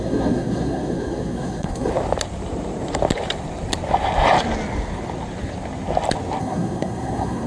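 Handling noise from a baitcasting rod and reel: four sharp clicks or knocks, the loudest a little before halfway, and a short rustle just after it, over a low steady background.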